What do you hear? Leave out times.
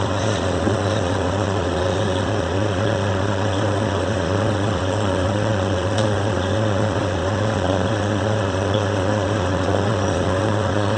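Steady low electrical hum over a faint hiss.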